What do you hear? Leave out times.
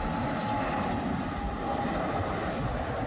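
Boeing 747 freighter's four jet engines on final approach, gear down: a loud, steady roar with a whining tone that slowly falls in pitch as the jet passes.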